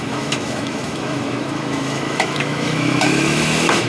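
A motor vehicle running past in the street, its engine rising in pitch and growing louder in the second half. Over it come a few sharp metallic clinks of a serving ladle on steel pots, the loudest near the end.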